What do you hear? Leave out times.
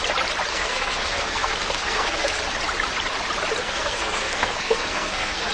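Mountain stream flowing, a steady, unbroken rush of water with small splashes running through it.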